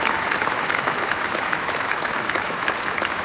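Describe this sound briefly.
Large stadium crowd applauding, with sharp individual hand claps close by.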